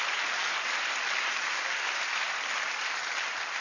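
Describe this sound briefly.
Large theatre audience applauding, a steady dense clapping.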